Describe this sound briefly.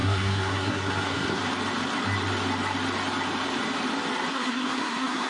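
Small electric rice milling machine running, its steady mechanical noise mixed with the hiss of rice pouring off the sieve tray.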